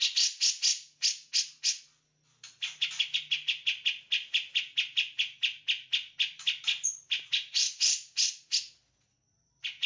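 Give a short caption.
Cucak jenggot (grey-cheeked bulbul) calling loudly in long runs of rapid, repeated harsh notes.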